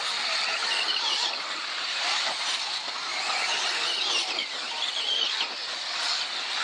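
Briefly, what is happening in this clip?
Several radio-controlled off-road buggies racing around a track: a high, wavering motor whine mixed with tyre noise that swells and fades as the cars pass.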